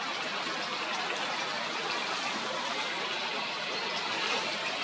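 Water trickling steadily into a small pond.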